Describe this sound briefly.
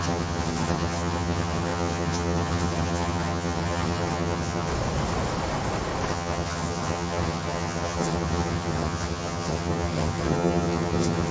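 Steady rain falling.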